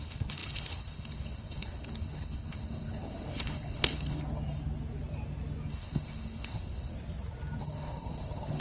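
Long-tailed macaques shifting about in dry twigs and leaf litter: scattered rustles and one sharp click about three and a half seconds in, over a steady low hum.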